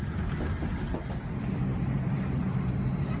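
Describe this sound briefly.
Steady low hum inside a parked Airbus A320's cabin at the gate, with scattered clicks and knocks.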